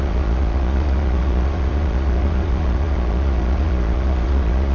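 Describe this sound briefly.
Steady low electrical hum with a stack of overtones and a faint hiss, unchanging throughout.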